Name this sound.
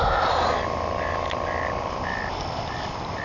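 frog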